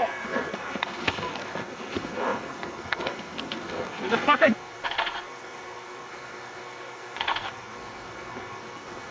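Shouting and handling knocks as a handheld camera is jostled and swung toward the ground, cut off suddenly about four and a half seconds in. After that a steady low hum of blank recording, broken by two short bursts of static.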